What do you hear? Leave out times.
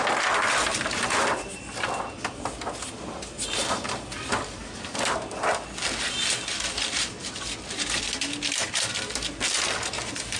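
Thin plastic reflector sheet of an LED TV backlight being laid into the metal back tray and smoothed down by hand: irregular crinkling and rustling in several bouts, with scattered clicks and taps against the tray.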